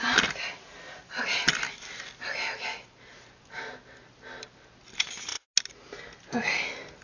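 A person panting hard in quick, noisy gasps, panicked while trying to escape. A sharp click comes about one and a half seconds in, and the sound drops out for an instant about five and a half seconds in.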